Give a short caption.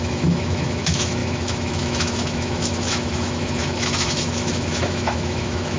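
Soft scattered clicks, taps and rubbing of hands and clothing as a person signs.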